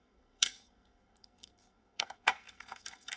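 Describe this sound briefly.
Small screws being driven back into a laptop's plastic bottom case with a precision screwdriver.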